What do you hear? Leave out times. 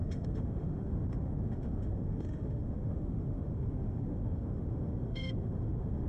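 Steady rushing wind noise from air streaming past a Slow Stick RC plane's onboard camera as it glides with the motor throttled back, with no motor whine. A few faint crackles come through here and there.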